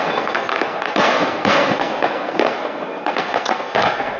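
Aerial fireworks shells bursting, about a dozen sharp bangs in quick, irregular succession with a dense crackling haze between them.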